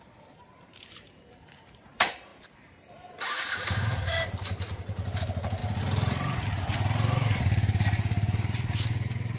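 Motorcycle engine starting about three and a half seconds in, after a sharp click, then running steadily, growing louder for a few seconds before easing slightly.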